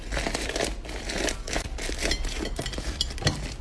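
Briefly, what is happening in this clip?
Purple slime squeezed and kneaded by hand in a dish, giving rapid, irregular sticky pops and crackles over a steady low hum.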